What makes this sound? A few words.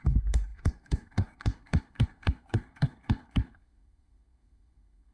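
shaken bottle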